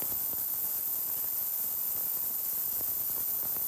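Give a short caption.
Conveyor washing machine for steel spatulas running with a steady high hiss.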